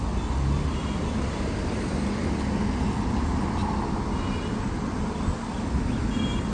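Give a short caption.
Steady street noise dominated by road traffic, an even rumble with no single event standing out.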